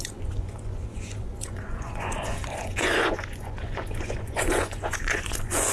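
Close-miked eating sounds: a person biting and chewing braised meat, with irregular wet mouth clicks and bursts that grow busier and louder from about one and a half seconds in. A steady low hum runs underneath.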